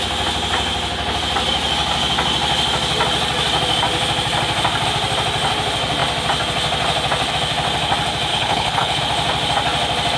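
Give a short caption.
Vertical band sawmill running steadily, its blade cutting lengthwise through a large wooden slab, with a constant high whine over a low mechanical drone.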